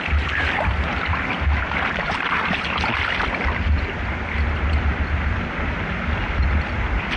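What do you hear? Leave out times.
Shallow river water splashing and sloshing over a stony bed, in short irregular splashes, as a Rottweiler wades through it, with the flowing river under it and an intermittent low rumble.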